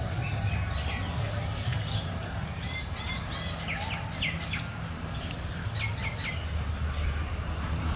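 Small birds chirping in short, quick calls, in a cluster near the middle and again later, over a steady low rumble.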